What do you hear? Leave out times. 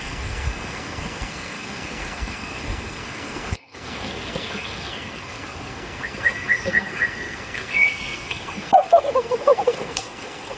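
Birds calling in a forest.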